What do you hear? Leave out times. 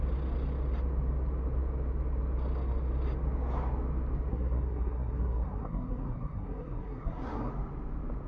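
Car cabin driving noise: a steady low engine hum and tyre noise on asphalt.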